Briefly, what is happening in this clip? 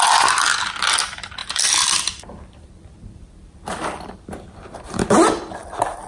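Hands handling rubber toy coin purses and squishies over a tray of slime, with their glitter and bead contents tipped out: intermittent rustling, scraping and crackling in short bursts, with brief silent gaps.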